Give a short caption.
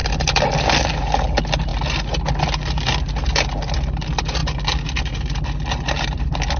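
Crackling and rustling of a plastic package of salad greens being handled.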